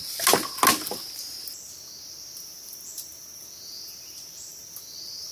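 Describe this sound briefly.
Insects drone steadily at a high pitch while bamboo poles are handled.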